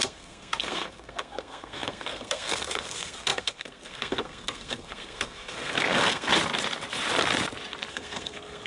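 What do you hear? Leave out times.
Rustling and crinkling of gear being handled.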